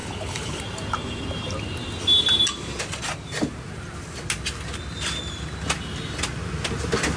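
Metal kulfi moulds clicking and clinking against each other as they are handled and set into an ice-filled steel tank, over a steady low rumble of street traffic.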